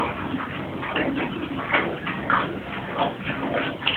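Horse eating, with faint repeated lip smacks and chewing clicks about twice a second.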